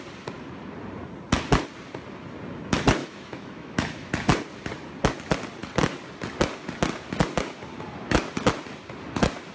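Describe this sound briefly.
Fireworks display.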